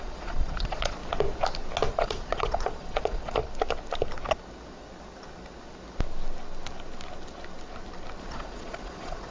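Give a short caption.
Silicone spatula stirring thick cream-cheese batter and egg in a glass bowl.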